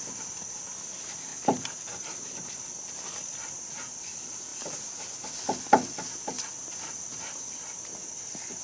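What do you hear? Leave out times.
A steady, high-pitched insect chorus, with irregular light knocks and taps against wooden boards scattered throughout, a few of them sharper.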